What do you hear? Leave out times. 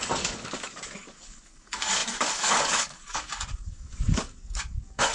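Cloth bag rustling and crinkling in repeated short bursts as it is handled and reached into.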